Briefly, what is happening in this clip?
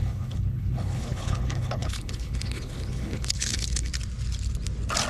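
Intermittent scraping and rustling in several bouts over a low steady hum.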